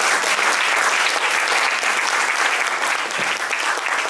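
Audience applauding, a dense, even clapping that slowly fades near the end.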